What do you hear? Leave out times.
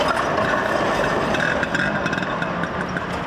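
An orange Peter Witt-style tramcar running on street track in traffic.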